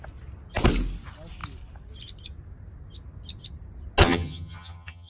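Two shotgun shots about three and a half seconds apart, the second slightly louder, with short high bird chirps repeating between them.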